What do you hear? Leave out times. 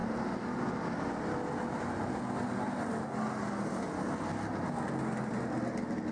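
Several demo race truck and car engines running loudly at once on a paved oval, a steady layered engine drone that carries on without a break.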